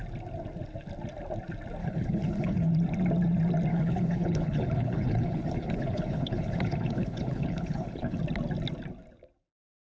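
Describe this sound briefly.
Underwater bubbling and gurgling of scuba divers' exhaled air rising from their regulators, with scattered small clicks.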